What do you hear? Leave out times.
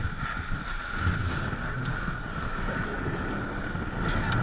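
Ice canoe hull sliding and scraping over snow as the crew push it along, a steady hissing scrape, with wind buffeting the microphone and irregular low thumps.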